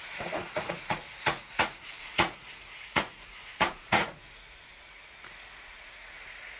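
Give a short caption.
Sliced steak sizzling and hissing in a nonstick frying pan as it cooks in the liquid it has released.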